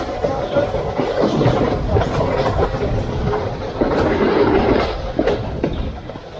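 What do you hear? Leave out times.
Wicker Monte toboggan's wooden runners sliding over asphalt at speed.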